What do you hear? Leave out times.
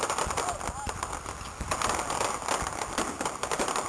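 Fireworks display: aerial shells bursting in a rapid, nearly continuous barrage of loud bangs and crackles.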